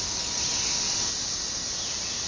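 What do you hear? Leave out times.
Steady high-pitched drone of insects in the woods.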